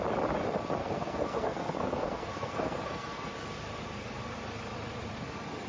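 Golf cart driving along a street: steady motor and road noise with a faint steady whine, louder in the first few seconds.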